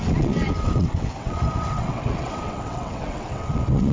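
A vehicle's reversing alarm beeping: a single steady pitch, about half a second on and half a second off, four beeps starting about half a second in.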